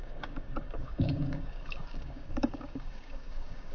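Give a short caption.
Underwater bubbling and water movement with a string of scattered knocks and clicks as gloved hands tear at a tangle of old fishing net.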